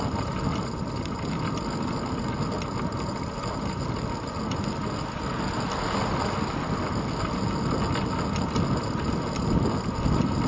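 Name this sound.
wind noise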